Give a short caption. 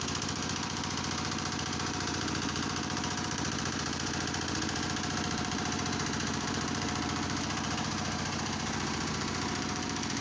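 Mini screw press for palm oil running steadily under its drive, a loud continuous mechanical running with a constant low hum.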